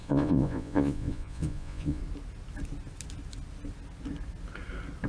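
Light, irregular clicks and ticks from a hand tool with a Torx bit turning the adjustment screw of an automatic-transmission solenoid, counted out turn by turn as it is screwed down.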